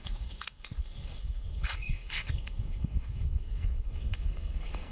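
Steady high-pitched drone of insects, over a low rumble on the microphone, with a few sharp clicks in the first half.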